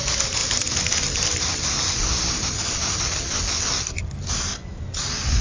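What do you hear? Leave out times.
Aerosol spray-paint can hissing as it sprays paint onto a block wall.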